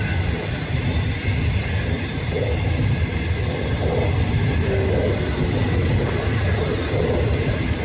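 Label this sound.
passenger train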